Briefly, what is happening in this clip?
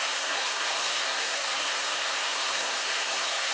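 Shop vacuum running steadily with its nozzle at a milling cutter, drawing away the fibrous chips as the mill takes a light skimming cut in phenolic (Garolite) board. A constant, even rush of air and motor noise.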